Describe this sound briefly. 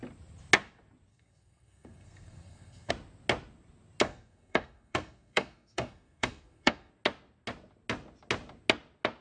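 Hammer driving nails into wooden wall planks.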